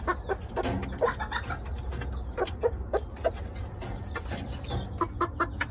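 Chickens clucking: a quick string of short clucks and calls.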